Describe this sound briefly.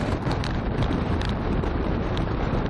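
Steady wind rush over a bike-mounted camera's microphone on a road-bike descent at speed, mixed with tyre and road noise and scattered small clicks.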